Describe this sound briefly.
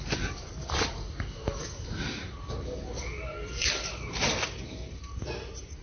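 Hand pruning shears snipping twigs and leaves off a small tree.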